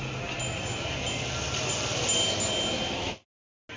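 Chime-like ringing tones, several high notes held over a background hiss, cut off suddenly a little over three seconds in.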